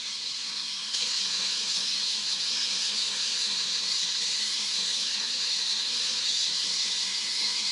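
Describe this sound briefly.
Belt grinder running with an axe bit held against the abrasive belt to sharpen its edge: a steady grinding hiss.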